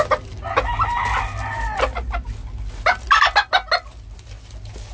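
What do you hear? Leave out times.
Bantam roosters crowing.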